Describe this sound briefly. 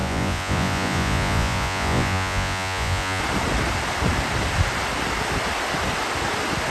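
Waterfall cascading down a rock face: a steady rush of falling, splashing water.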